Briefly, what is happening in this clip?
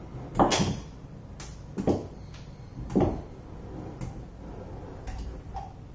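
Caulking gun clicking and knocking in short, separate strokes, about eight at uneven intervals.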